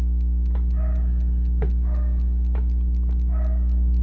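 A steady low electrical hum with a fast, regular faint ticking, about four ticks a second. Three brief faint whines come near one, two and three and a half seconds in.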